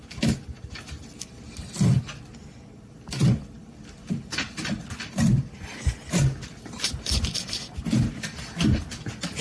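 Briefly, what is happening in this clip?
Dogs sniffing and nosing at the holes of a cardboard box.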